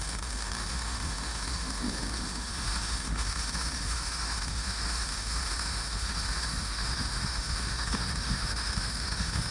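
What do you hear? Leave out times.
Electric arc welding on steel: a steady hiss from the arc over a constant low hum.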